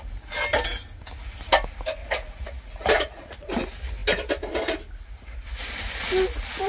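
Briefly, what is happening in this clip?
Irregular clinks and knocks of dishes and utensils being handled.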